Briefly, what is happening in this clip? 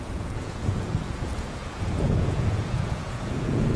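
Snowstorm city street ambience: a steady hiss of wet snow and slush.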